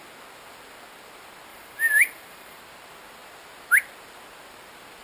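A man whistling to call his dog: two short, loud rising whistles about two seconds apart, the first with a slight wobble in pitch, the second a quick upward sweep.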